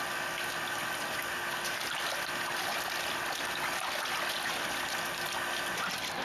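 Water jetting from the trunk fountain of a hose-fed elephant kiddie pool, a steady hiss, with scattered splashes as a child and a puppy wade through the shallow water.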